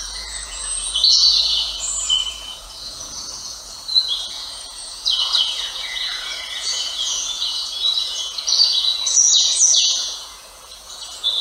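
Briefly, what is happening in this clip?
Several small songbirds singing in woodland.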